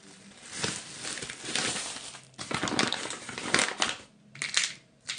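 A thin clear plastic bag around a packet of wheat flour crinkling as it is handled, in irregular bursts starting about half a second in.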